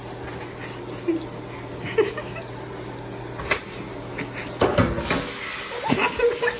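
Frying pan handled and set down into a stainless-steel sink: a few light knocks, then a cluster of metal clatter about four and a half seconds in, with a steady hiss from then on.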